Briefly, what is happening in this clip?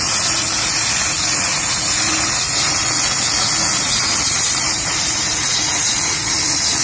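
CNC plasma cutter torch cutting sheet steel: the arc and its air jet make a steady, high-pitched hiss without a break.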